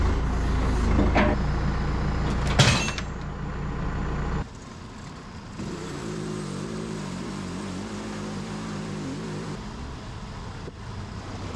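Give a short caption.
Petrol engine of a portable bandsaw sawmill running steadily at high throttle while sawing a log.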